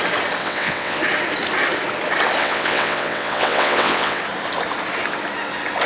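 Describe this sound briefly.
Legs in chest waders sloshing through shallow flood water, a swish and splash of water with each stride.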